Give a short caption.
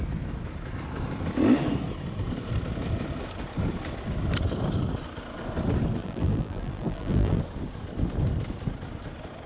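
Enduro dirt bike engine revving unevenly, rising and falling as the rider works it over rough, rutted forest trail, with knocks and rattles from the bike over the bumps.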